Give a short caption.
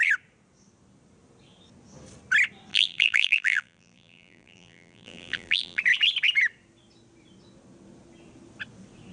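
Red-whiskered bulbul singing.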